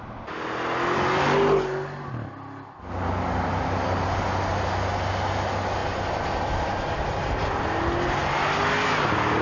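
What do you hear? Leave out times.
Audi SQ-series SUV with a twin-turbocharged V8 driving past several times. The engine note rises as it accelerates by, and each pass brings a loud swell of exhaust and tyre noise.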